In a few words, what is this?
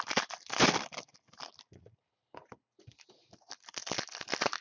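card pack wrapper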